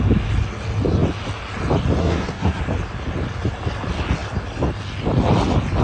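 Heavy vehicle engine noise, with wind rumbling and gusting on the microphone.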